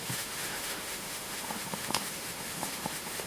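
Fingers rubbing fly-tying wax onto the tying thread: a soft, continuous scratchy rubbing full of small ticks, with one sharper click about two seconds in.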